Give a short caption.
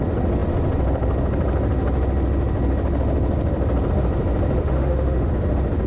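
Helicopter rotor and engine heard from inside a doors-off cabin: a loud, steady low rumble with wind noise.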